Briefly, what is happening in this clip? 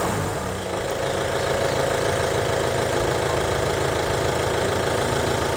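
Mahindra Major's factory-fitted turbocharged direct-injection diesel engine starting promptly. It is revved a few times.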